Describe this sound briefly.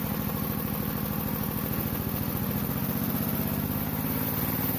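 Cast-iron Briggs & Stratton single-cylinder flathead engine running, its speed climbing slowly as the throttle linkage at the carburetor is worked by hand.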